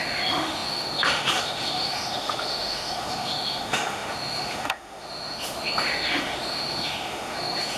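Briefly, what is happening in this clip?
Oriental magpie-robin singing, a varied run of sweeping whistled phrases.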